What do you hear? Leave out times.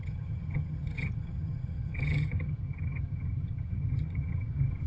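Toyota Land Cruiser HDJ80's 4.2-litre turbo-diesel straight-six drones steadily under way.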